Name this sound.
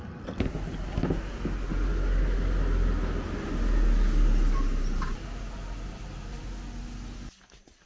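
road traffic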